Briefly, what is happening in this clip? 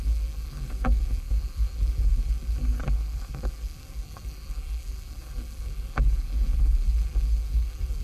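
Underwater sound picked up by a submerged camera: a steady low rumble that swells at times.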